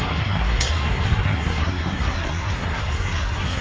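City street background noise: a steady low rumble, with one faint click about a second in.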